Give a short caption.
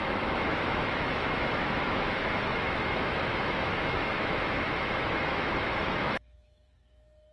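Homemade foam RC Viggen jet model's electric fan motor running flat out.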